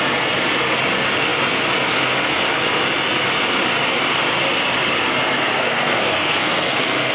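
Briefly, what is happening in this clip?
A few clinks of metal tools.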